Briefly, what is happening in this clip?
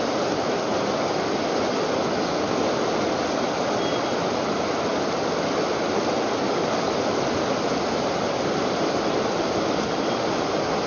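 Steady rush of flowing river water, an even unbroken noise with no change in level.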